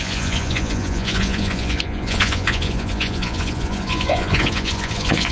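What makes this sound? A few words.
water tap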